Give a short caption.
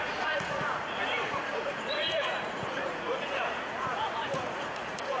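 Football players calling and shouting to each other during play, with the sharp thuds of a ball being kicked now and then.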